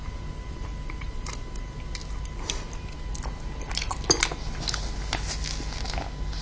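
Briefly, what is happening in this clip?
Close-miked chewing and biting of a mouthful of seafood.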